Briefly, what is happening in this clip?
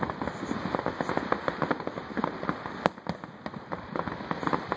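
Fireworks display: bursting shells giving a dense, continuous crackle of many small pops, with a few sharper bangs standing out through it.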